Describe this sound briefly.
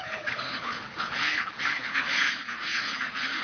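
A large flock of domestic ducks, mostly white Pekins, quacking without pause, many voices overlapping into a steady loud chatter.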